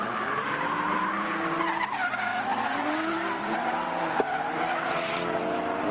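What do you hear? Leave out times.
Drift cars sliding with tyres squealing, their engines revving up and down repeatedly as they are held at high revs through the corners.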